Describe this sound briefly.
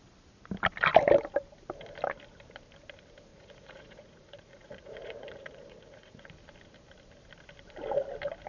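Muffled water sounds heard through a waterproof action-camera case.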